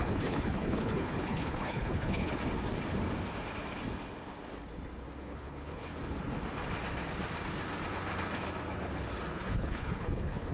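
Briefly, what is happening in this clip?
Large crawler bulldozer's diesel engine working with the clatter of its tracks and blade.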